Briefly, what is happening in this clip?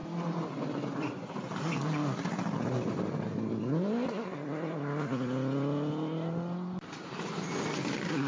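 Rally car engines run hard at full throttle. The revs climb.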